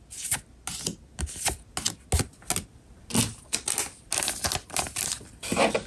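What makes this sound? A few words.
card pack wrapper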